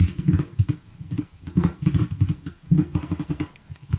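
Typing on a computer keyboard: quick runs of key clicks in a few short bursts with pauses between.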